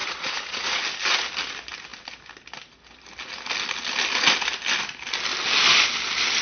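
Crinkling of a saltine cracker wrapper sleeve and the rustle of crushed saltine crackers being poured out of it into a large stainless steel mixing bowl. The sound eases off near the middle and picks up again in the second half as the crackers pour.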